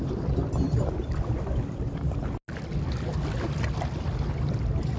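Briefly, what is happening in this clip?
Wind rumbling on the microphone over a steady low hum.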